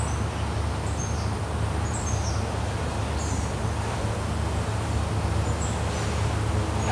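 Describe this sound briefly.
Small birds chirping in short, high, scattered notes over a steady low rumble.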